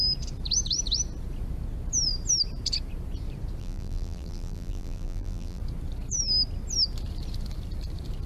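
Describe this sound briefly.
Chestnut-rumped thornbills calling: thin, high notes, each sliding quickly down in pitch, given singly and in quick runs of two to four throughout.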